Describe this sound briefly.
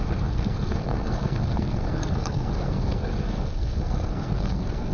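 Wind buffeting the microphone of a camera riding along a mountain-bike race course.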